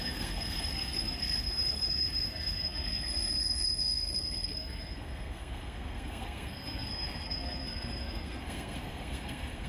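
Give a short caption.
Boxcars and autoracks of a Union Pacific manifest freight train rolling past with a steady rumble of wheels on rail. High-pitched wheel squeal comes and goes.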